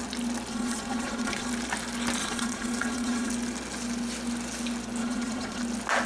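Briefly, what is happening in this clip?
Fish escabeche sauce simmering in a nonstick frying pan, over a steady low hum.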